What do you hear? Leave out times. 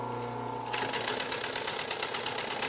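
Industrial sewing machine stitching a seam in upholstery fabric.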